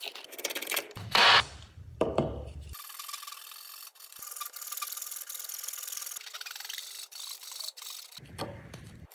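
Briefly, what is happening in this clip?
A wood chisel paring shavings out of a half-lap joint in softwood: quick scraping and slicing strokes, with two sharp knocks.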